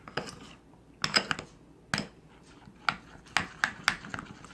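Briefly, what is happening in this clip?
Metal utensil stirring thick chocolate and cream in a glass bowl: quick, irregular clicks and taps of metal against the glass.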